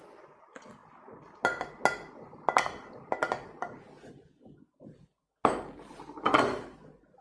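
Cookware clinking and clattering as a pot, its lid and utensils are handled: a run of short clinks, then two louder clanks with a brief ring about five and a half and six and a half seconds in.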